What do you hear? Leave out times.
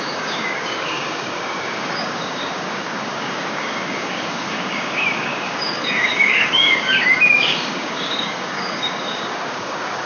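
Shallow stream running steadily over stones, with songbirds singing in several bursts of chirps.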